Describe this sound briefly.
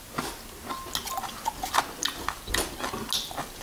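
Close chewing and crunching of a mouthful of crispy bánh xèo (Vietnamese sizzling crepe) with fresh greens: irregular crisp crunches.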